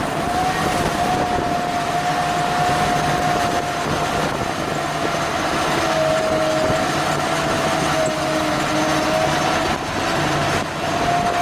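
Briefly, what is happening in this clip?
Amphibious Army Duck (DUKW) boat under way on the water: engine and drive running steadily with a high whine that holds one pitch, over water rushing and churning along the hull.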